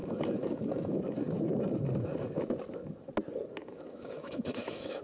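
Running footsteps on a dirt forest floor with clothing and gear rubbing close to the microphone, easing off after about three seconds; a single sharp knock about three and a half seconds in, then a few lighter clicks and taps.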